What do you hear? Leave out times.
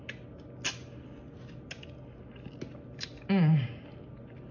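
A person sucking and biting on a lemon wedge: a string of sharp wet mouth clicks and smacks.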